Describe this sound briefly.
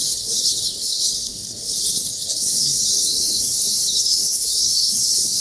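A steady, loud high-pitched hiss that flickers without a break, with a faint low murmur beneath it.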